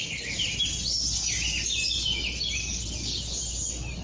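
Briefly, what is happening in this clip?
Morning chorus of several songbirds singing and chirping at once, many short high notes and trills overlapping.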